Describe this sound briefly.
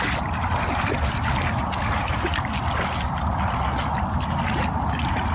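Water trickling and splashing, a steady wash of sound with scattered small ticks.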